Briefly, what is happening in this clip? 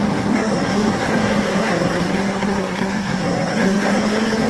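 Brushless motors and 6-inch propellers of an FPV quadcopter heard through its onboard camera: a steady droning whine whose pitch wanders up and down with the throttle.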